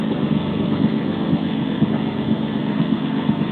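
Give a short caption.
Diesel engine of a Volvo 360 excavator idling steadily, an even drone that does not change.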